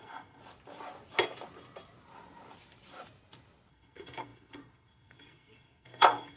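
Spatula scraping creamed margarine and sugar from the sides of a glass mixing bowl, with light taps and knocks of utensils on the glass, and one sharper clack near the end.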